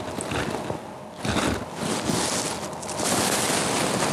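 Dry leaves rustling and crunching in uneven bursts, loudest about three seconds in.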